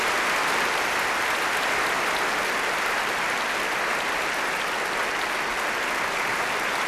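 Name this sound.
audience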